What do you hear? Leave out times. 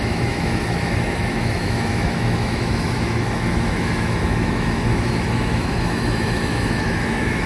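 Electric hair clippers buzzing steadily with a low hum while a head is shaved bald.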